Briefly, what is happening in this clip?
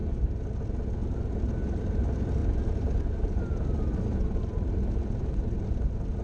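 Grumman Tiger's 180 hp four-cylinder engine running at low taxi power, a steady low rumble heard from inside the cockpit.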